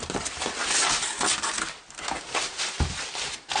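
Cardboard box being opened by hand: the flaps scraping and rustling as they are pulled back, with crinkling of the plastic wrapping inside, and a thump about three seconds in.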